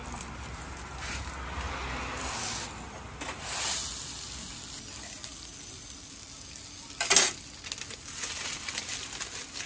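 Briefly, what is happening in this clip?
Food sizzling on a hot cooking plate, with five sharp knocks spread through.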